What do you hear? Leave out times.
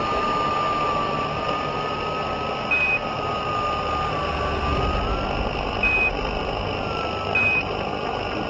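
Radio-channel static.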